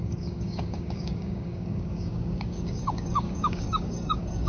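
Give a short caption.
Maltese dog whimpering in short, high squeaks.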